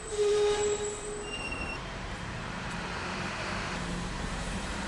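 City street traffic: a steady rumble of vehicles. About half a second in, a loud, steady pitched tone sounds for about a second, with faint high squeals around it. A low engine hum grows louder toward the end.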